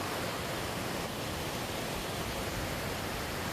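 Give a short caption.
Waterfall: falling water rushing steadily as an even, unbroken hiss.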